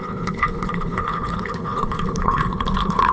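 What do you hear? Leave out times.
Hot water poured in a steady stream from a kettle into an enamel camping mug.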